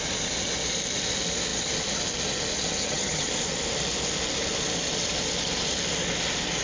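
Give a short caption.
AquaC Remora hang-on-back protein skimmer running: a steady fizzing hiss of air-laden water and bubbles pouring through its outlet box, with the pump running underneath.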